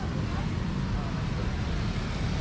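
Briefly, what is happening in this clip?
Roadside traffic: the steady low rumble of motorcycle and minibus engines running and passing close by, with the voices of passersby.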